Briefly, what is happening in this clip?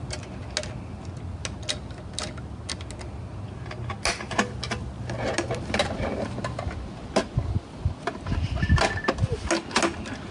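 Scattered, irregular clicks and knocks of the Geonics EM-31 MK2's transmitter tube being handled, fitted into its connector and clamped in place.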